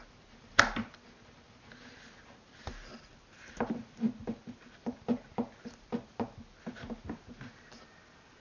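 M1 iMac's magnetic power connector snapping onto the port on the back of the aluminium body: one sharp click about half a second in. Then a run of about a dozen lighter clicks, roughly two a second, as the connector and cable are handled against the aluminium back.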